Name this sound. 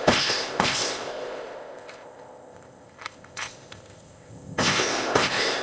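rifle gunfire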